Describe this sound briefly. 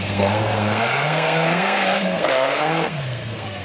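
Engine of a tube-frame 4x4 trial buggy revving hard in repeated bursts, each rising and falling in pitch, as it works over rock and log obstacles. There are three loud spells of revving.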